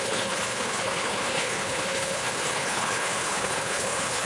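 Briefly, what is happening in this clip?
GM 8.1-litre V8 natural gas engine of a Kohler 125 kW generator set running steadily at its governed 1800 rpm, the generator holding 60 Hz. An even engine drone with several steady tones, no change in speed.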